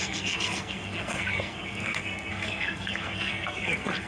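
A flock of chickens calling, many short high falling calls overlapping one another, with a single sharp click about two seconds in.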